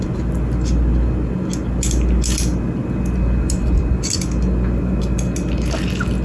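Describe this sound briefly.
Metal tongs clicking and scraping as they lift sauced macaroni noodles from a serving platter, a few short sharp clicks and crisp rustles, over a steady low hum.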